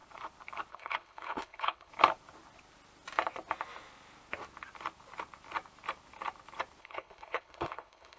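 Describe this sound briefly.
T8 Torx precision screwdriver unscrewing the lid screws of a hard drive.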